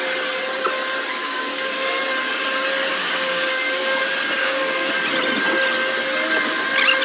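A machine running steadily, a motor hum with a held whine over a hiss, with a few faint taps near the end.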